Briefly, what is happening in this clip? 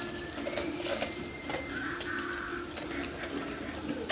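Dry zwieback rusk being broken and crumbled by hand: scattered sharp, crisp clicks and crackles.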